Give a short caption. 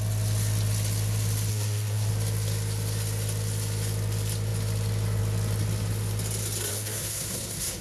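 Avant 423 mini loader's engine running at a steady pitch while the Rinieri multi-disc hedge cutter's spinning blades cut through hedge foliage, a continuous hissing wash that swells at times.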